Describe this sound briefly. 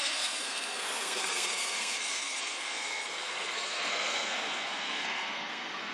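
Boeing 767-300ER twin-engine jet passing low overhead on final approach with its gear down.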